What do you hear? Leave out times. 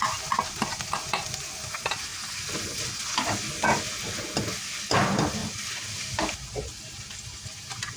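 Sliced shallots sizzling in hot oil in a hammered aluminium wok, stirred with a wooden spatula that clicks and knocks against the pan.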